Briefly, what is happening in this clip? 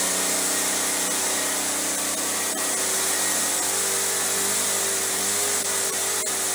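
Echo PB-500T backpack blower's two-stroke engine running steadily on its replacement Hipa carburetor, now started after a no-start fault.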